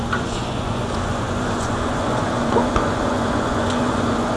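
A steady low hum with a rumbling background, broken by a few faint light clicks.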